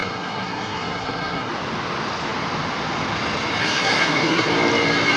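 Steady outdoor background hiss and rumble, with a passing engine drone swelling in about three and a half seconds in, holding several steady tones.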